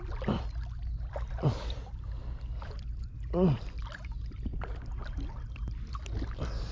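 Water sloshing and splashing as people wade through a tidal river, over a steady low rumble. A few short sounds glide downward in pitch, the loudest about three and a half seconds in.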